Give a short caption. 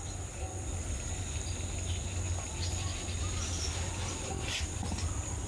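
Outdoor rural ambience: a steady high insect trill over a low rumble.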